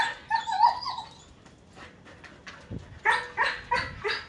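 Siberian husky giving a loud wavering whine-howl, then a quick run of about five short sharp barks about three seconds in; it is worked up and straining on its leash toward a cat at its food.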